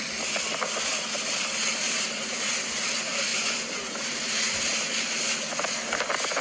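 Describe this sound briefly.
Motorboat engine running steadily as a low hum under a rush of noise.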